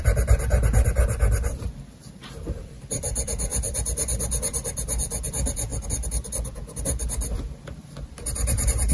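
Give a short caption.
Coloured pencil shading on paper: a steady, fast scratching of short back-and-forth strokes, stopping briefly a few times.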